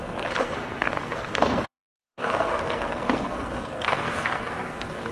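Ice hockey practice on the rink: skates scraping and carving across the ice, with scattered short knocks. The sound drops out completely for about half a second about one and a half seconds in.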